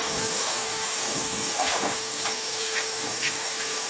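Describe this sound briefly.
Pressure washer running with a steady pump hum under the hiss of its jet, rinsing snow foam off a car's paintwork.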